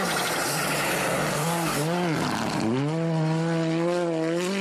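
Rally car engine at high revs as the car goes by on a snow stage, with a rushing noise from the tyres and thrown snow in the first half. Around two seconds in the revs rise and fall quickly a few times, then from about three seconds the engine holds a steady, high-pitched note.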